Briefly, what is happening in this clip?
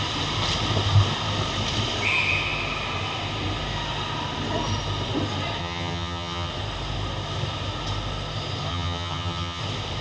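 Ice hockey rink ambience in a large echoing hall: a steady low hum and background din under the skating play.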